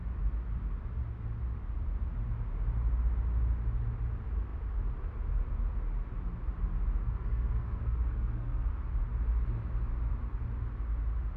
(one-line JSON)
{"title": "Rüttenscheid, Essen, Deutschland - essen, st.andreas church", "date": "2014-04-12 14:00:00", "description": "Im Kirchenraum der St. Andreas Kirche. Die Stille des Ortes im Hintergrund der Stadtambience.\nInside the St. Andreas Church. The silence of the space.\nProjekt - Stadtklang//: Hörorte - topographic field recordings and social ambiences", "latitude": "51.44", "longitude": "7.01", "altitude": "112", "timezone": "Europe/Berlin"}